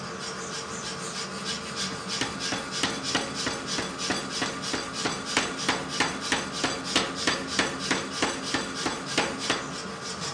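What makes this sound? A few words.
power hammer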